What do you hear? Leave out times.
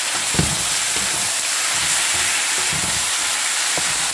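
Raw chicken pieces sizzling in hot oil in a wok with sautéed onions, tomatoes and peppers, a steady hiss, while a wooden spatula stirs them, with short knocks against the pan now and then.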